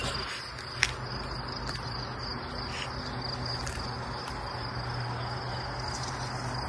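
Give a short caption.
Crickets chirping steadily in a high, evenly pulsing trill over a low steady hum.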